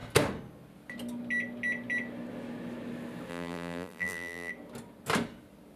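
Samsung microwave oven: the door shuts with two knocks, four short keypad beeps start it, and it runs with a steady low hum. The hum stops and a longer end-of-cycle beep sounds, then the door latch clacks open near the end.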